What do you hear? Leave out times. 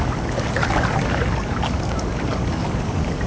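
Steady low rumble of wind buffeting the microphone beside choppy lake water.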